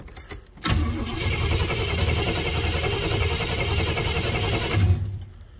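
1979 Chevrolet Monte Carlo's carbureted engine cranking on the starter for about four seconds on a cold start, after the gas pedal has been pumped three times. It ends in a short louder burst and does not keep running.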